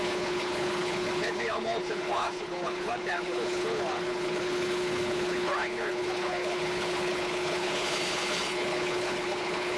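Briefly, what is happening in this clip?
Bench disc sander running with a loud, steady motor hum while a small wooden part is pressed against the disc and ground to fit; the hum's tone shifts as the part is pressed on and eased off.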